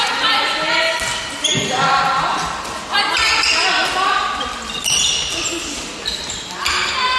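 Indoor handball play in a sports hall: shoes squeaking on the hall floor in short high-pitched squeals, the ball bouncing with sharp knocks, and players' voices calling out.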